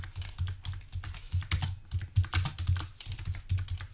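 Typing on a computer keyboard: a quick, irregular run of key clicks, about four or five keystrokes a second, each with a low thud.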